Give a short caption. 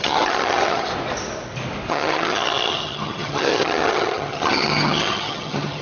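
Squash rally.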